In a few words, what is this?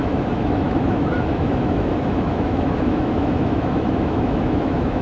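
goose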